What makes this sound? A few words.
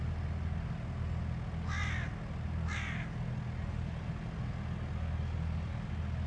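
bird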